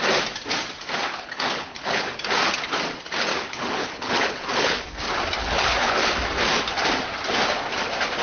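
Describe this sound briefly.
Masses of empty aluminium drink cans rattling and clinking against each other in a dense, crackling clatter.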